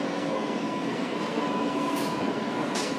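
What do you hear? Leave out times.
Inside an R143 subway car, the train running with its steady rumble and motor hum, pulling past a station platform.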